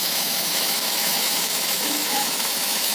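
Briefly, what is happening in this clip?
Ghee sizzling steadily under a vegetable paratha on a hot iron tawa.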